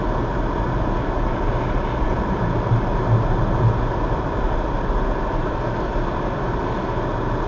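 Steady driving noise of a car heard from inside its cabin: engine and tyre rumble as it drives slowly through a turn.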